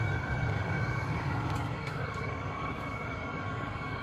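Chinese 5 kW diesel air heater running after a restart, combusting properly with no smoke. It makes a steady low rumble with a faint steady whine above it.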